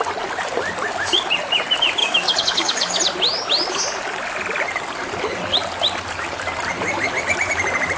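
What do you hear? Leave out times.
Domestic canary singing.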